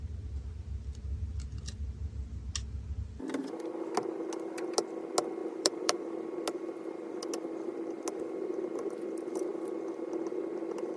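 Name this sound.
tweezers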